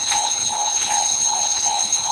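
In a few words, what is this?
insect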